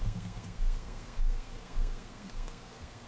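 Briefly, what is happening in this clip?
Computer keyboard being typed on: scattered, irregular keystroke clicks while code is edited, with several dull low thuds in between.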